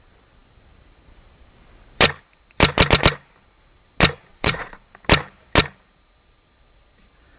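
Paintball marker firing sharp, loud shots: a single shot, a quick burst of four, then four more single shots about half a second apart.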